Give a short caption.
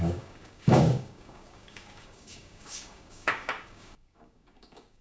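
A few knocks and scrapes of a dining chair and tableware as someone gets up from a dinner table.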